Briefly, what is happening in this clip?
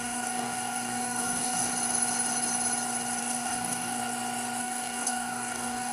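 Metal lathe running steadily while a boring bar cuts the inside of a steel EMT conduit tube, with a thin high whine from the cut coming and going.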